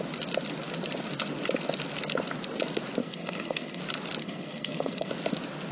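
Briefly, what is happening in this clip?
Underwater coral-reef soundscape: a dense, continuous crackle of short clicks, typical of snapping shrimp, over a steady hiss.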